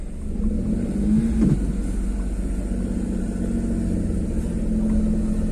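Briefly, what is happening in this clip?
Car engine and road rumble heard from inside the cabin.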